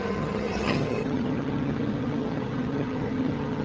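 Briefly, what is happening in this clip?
Steady workshop machinery hum, with a few sharp knocks and clanks now and then.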